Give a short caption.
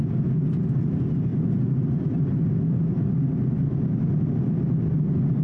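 Steady cabin noise of a Boeing 787-8 in flight, the even low rush of engines and airflow heard from inside the cabin.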